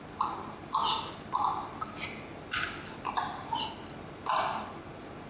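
Computer mouse and keyboard clicks, about nine separate ones roughly half a second apart, stopping a little after four seconds in.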